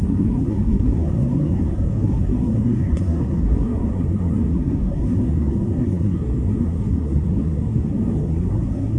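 Jet airliner cabin noise as the aircraft rolls on the ground before take-off: a steady low rumble of engines and wheels at an even level.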